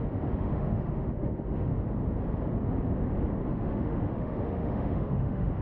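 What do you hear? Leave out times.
Loud, steady wind rushing over the microphone as the paraglider flies through the air.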